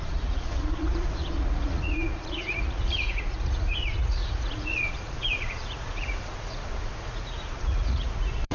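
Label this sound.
bird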